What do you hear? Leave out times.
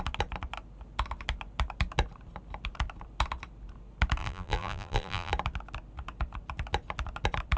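Rapid, continuous typing on a Keychron V1 mechanical keyboard with lubed Jwick Black linear switches and Akko ASA keycaps: a dense stream of keystroke clacks.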